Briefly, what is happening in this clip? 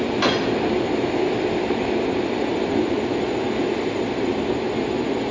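EF67 electric locomotive rolling slowly during shunting, a steady running rumble.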